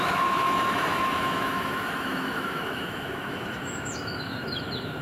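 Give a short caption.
Passenger train passing through the station at speed.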